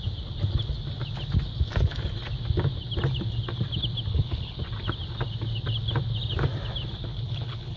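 Baby chicks peeping: many short, high chirps overlapping, with scattered soft clicks and knocks.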